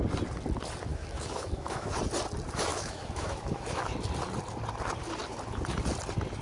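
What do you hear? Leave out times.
Footsteps on gravel.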